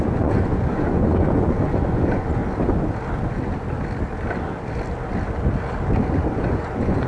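Wind buffeting an action camera's microphone while riding a bicycle: a steady, uneven rushing rumble.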